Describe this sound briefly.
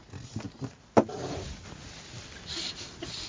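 Rustling and crinkling of a sheet of self-adhesive vinyl wrap being handled and pressed onto a wall, in short bursts.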